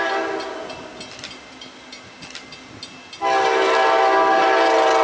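Amtrak Genesis diesel locomotive's air horn sounding as the train approaches. A blast at the very start fades away over about a second, then a long, loud blast begins about three and a half seconds in and holds on.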